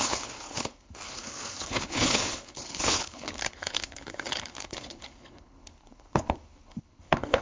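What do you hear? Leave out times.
Plastic carrier bag and paper food wrappers crinkling and rustling as McDonald's takeout is unpacked and set out by hand, with sharp crackles and a few clicks of items being put down.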